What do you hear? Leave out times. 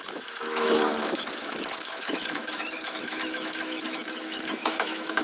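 Rapid metallic clicking and scraping as a pipe wrench grips and turns the nut on a rotavator disc hub.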